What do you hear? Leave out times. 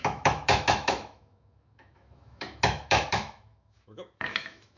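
Hand tools knocking and tapping on metal while a brake-hose retaining clip is worked into its bracket.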